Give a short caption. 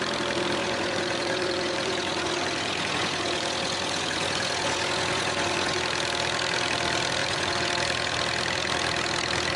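Vintage tractor engine running steadily while ploughing.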